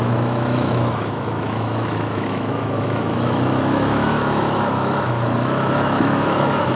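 Yamaha Grizzly 350 quad's single-cylinder four-stroke engine pulling steadily up a steep slope, climbing on its torque with a fairly constant engine note.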